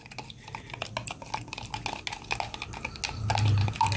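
Silicone spatula stirring water in a plastic measuring jug to dissolve baking soda: light, irregular clicks and scrapes against the plastic, with a sharper knock about four seconds in.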